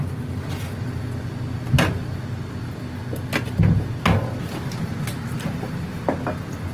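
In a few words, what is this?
kitchen sink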